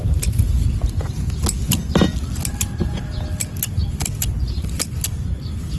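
Irregular sharp snips and clicks, a few a second, of chive stems being cut during harvest, over a steady low rumble, with one louder knock a little over one and a half seconds in.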